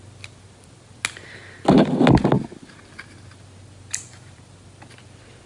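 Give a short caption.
Light clicks and taps of a plastic cream-blush compact being handled.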